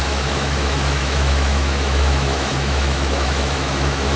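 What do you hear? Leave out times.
Rotec R2800 seven-cylinder radial engine running steadily on a test stand during its warm-up run: a deep, even drone with a stack of harmonics that holds the same speed throughout.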